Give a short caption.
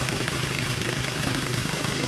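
Kohler Command Pro CV224 single-cylinder engine on a walk-behind mower running steadily under load while mulching tall damp grass, without bogging down.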